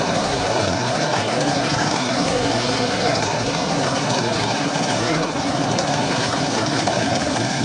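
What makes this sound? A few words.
car engine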